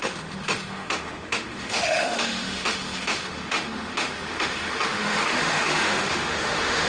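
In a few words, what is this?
clicks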